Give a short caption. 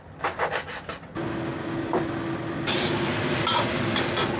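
Kitchen cooking sounds in quick cuts: a ladle clinking and stirring in a steel soup pot.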